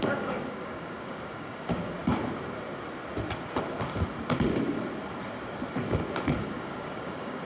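LARP foam weapons striking in close combat: a handful of short, sharp hits at uneven intervals, loudest about two and four and a half seconds in.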